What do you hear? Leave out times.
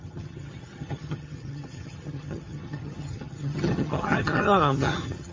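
Car cabin on a rough, potholed dirt road: low road rumble with many small rattles and clicks as the car jolts, with a little suspension noise that the driver has pointed out.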